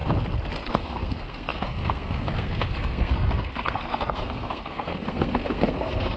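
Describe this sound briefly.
Mountain bike riding down a rough trail: a continuous clatter of tyres, chain and frame rattling over stones and roots, with many small knocks throughout.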